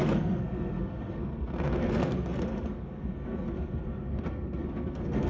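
Controlled implosion of a pair of concrete high-rise towers: a sudden loud rolling rumble from the chain of explosive charges and the collapsing structure, with repeated crackling surges of the blasts through it.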